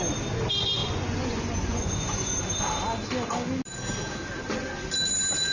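Busy street-market ambience: a steady murmur of voices and passing traffic, with a brief high toot about half a second in. It breaks off abruptly a little after the middle, then picks up again with a steady high tone near the end.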